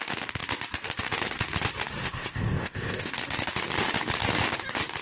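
Ground fountain firework hissing as it sprays sparks, with a dense, rapid crackle of small pops.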